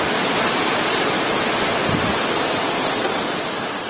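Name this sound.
rain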